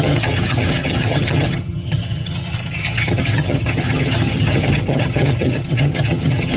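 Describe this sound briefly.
Wooden spoon stirring soft, loosened cake batter of creamed butter, sugar and beaten egg in a clear mixing bowl: quick, busy clicking and scraping of the spoon against the bowl.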